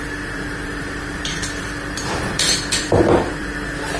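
Kitchen containers and utensils being handled on a counter: a few short knocks and clinks, the loudest pair about three seconds in.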